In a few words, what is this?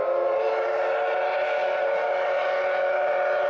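steam whistle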